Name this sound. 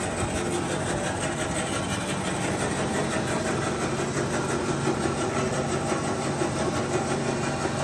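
band saw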